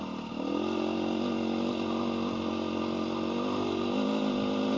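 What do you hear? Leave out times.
Dirt bike engine heard from the rider's seat, its pitch rising and falling as the throttle opens and closes through the gears.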